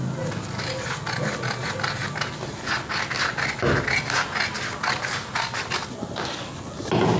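Scissors snipping through paper along a marked line: a quick, uneven run of short cuts. A louder rustle of paper comes near the end.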